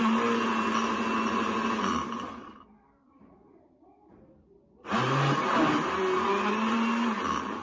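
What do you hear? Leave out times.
Electric countertop blender motor running, chopping papaya into a thick juice.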